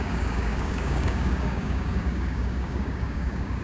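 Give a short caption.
Outdoor street ambience: a steady low rumble.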